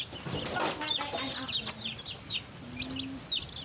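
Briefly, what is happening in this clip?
Chicks peeping continuously.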